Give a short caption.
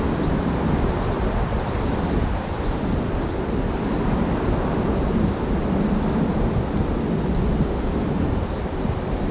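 City street traffic noise: a steady rumble of passing vehicles, with wind on the microphone.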